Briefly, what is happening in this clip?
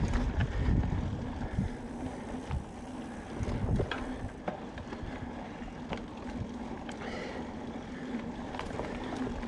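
Mountain bike being ridden along a dirt singletrack trail, its tyres rolling with frequent sharp clicks and rattles from the bike over bumps.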